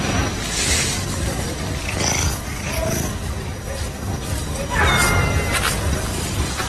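Cats purring close up while being petted, a steady low rumble, with a short high meow about four and a half seconds in.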